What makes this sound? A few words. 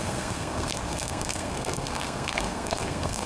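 spatula mixing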